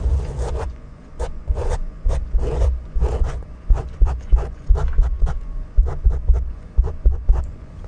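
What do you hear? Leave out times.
Fingers rubbing and scratching the foam windscreens of a pair of stereo microphones held close: a low handling rumble in waves.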